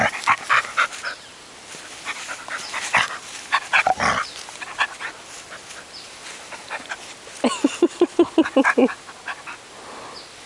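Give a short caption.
Two dogs play-wrestling, panting and making short vocal sounds.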